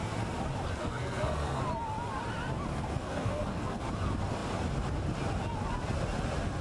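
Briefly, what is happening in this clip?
Ocean surf breaking on a beach, a steady wash of noise with wind buffeting the microphone, and distant voices of people on the beach.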